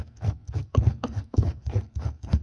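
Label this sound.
knife scraping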